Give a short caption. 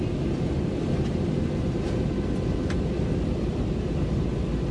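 Steady engine and airflow noise inside a jet airliner's cabin during the climb after takeoff, with faint steady hum tones over it.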